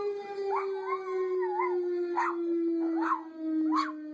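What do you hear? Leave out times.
A small terrier puppy howls along with an outdoor warning siren.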